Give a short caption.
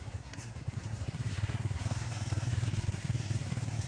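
Small motorcycle engine running with a steady low drone.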